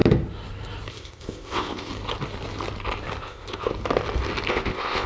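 Hands rummaging in a soft fabric drone carrying case, with rustling and crinkling of the case and packaging and small clicks; a short knock about a third of half a second in.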